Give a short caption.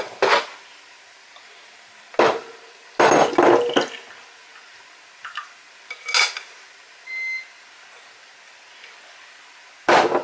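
Stainless-steel saucepan, metal sieve and glass bowl clinking and knocking against each other as cooked beetroot is strained off.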